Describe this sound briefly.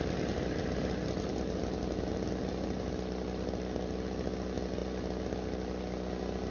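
Several Kioritz SRE3600 36cc two-stroke brush cutter engines idling together in a steady drone.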